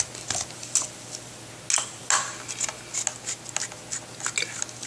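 Light clicks and taps of hand tools and plastic RC car parts handled on a tabletop, with two sharper knocks close together about two seconds in.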